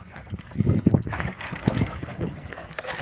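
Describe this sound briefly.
Sea water splashing and sloshing at the side of a small outrigger boat as a hand works in the water, with irregular low wind gusts rumbling on the microphone.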